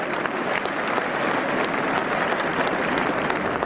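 Large crowd applauding steadily, a dense even clatter of many hands clapping.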